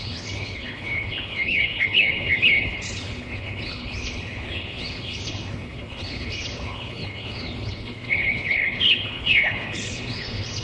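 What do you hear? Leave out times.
Small birds chirping and twittering in repeated flurries of quick notes over a faint steady background.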